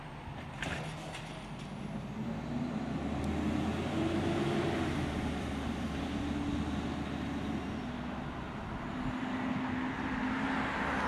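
Heil CP Python automated side-loader garbage truck working a cart. A sharp knock about half a second in as the cart is shaken out, then the engine revs up and holds to power the hydraulic arm. The engine runs on louder near the end as the truck pulls away.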